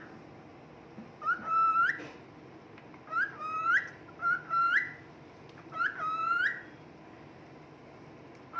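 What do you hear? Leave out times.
Male cockatiel singing.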